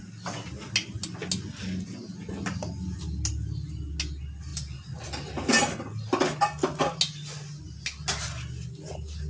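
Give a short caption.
Kitchen handling noise: scattered light clicks and knocks as raw chicken pieces are moved about in a plastic bowl and lime is squeezed over them.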